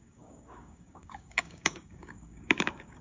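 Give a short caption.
Close-up food ASMR: the hardened chocolate shell on a cheesecake is tapped and cracked, with clusters of sharp cracks and crunches and softer scooping into the cream.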